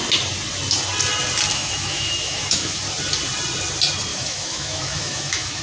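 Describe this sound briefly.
Hot oil sizzling faintly as breaded potato-and-chicken bites deep-fry in a steel wok, with scattered sharp pops and light clicks of a wire mesh skimmer against the pan. The bites are turning golden and nearly done. A low steady hum sits underneath.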